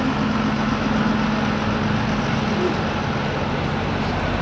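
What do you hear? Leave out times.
Diesel bus engines running and moving off.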